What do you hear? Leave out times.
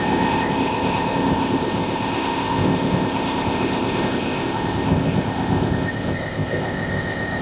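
Kaabo Wolf King GT's 72 V dual hub motors whining while riding, the whine's pitch following speed.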